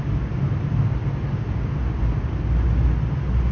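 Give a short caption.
Steady low background rumble with no speech, heavy in the bass and wavering slightly in level.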